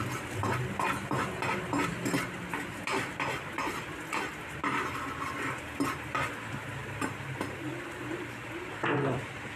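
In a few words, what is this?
frying pan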